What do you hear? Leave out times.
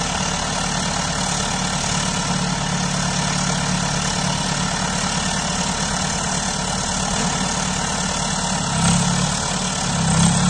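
Mahindra Yuvo 585 tractor's diesel engine running steadily under load as it pulls a cultivator through hard, dry soil in four-wheel drive.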